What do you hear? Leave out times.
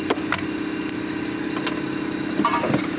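A steady mechanical hum with a few light metal clicks and knocks, as a cordless impact wrench is set down on the engine and the strut is handled.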